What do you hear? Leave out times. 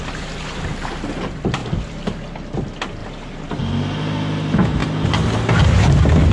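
An SUV's engine pulling under load as it tows a barge on plastic barrels up the bank.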